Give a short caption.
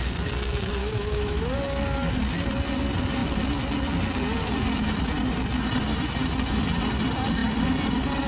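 Stick-welding arc from a 5/32-inch E6010 electrode burning along a steel pipe joint: a steady crackling buzz.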